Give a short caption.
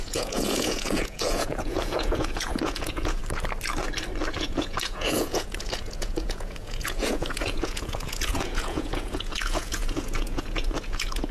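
Close-miked eating of coriander and prawns: crunching bites and chewing, one after another.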